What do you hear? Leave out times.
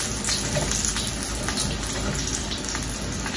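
Rolled potato tacos frying in hot oil: a steady sizzle with many small crackles and pops.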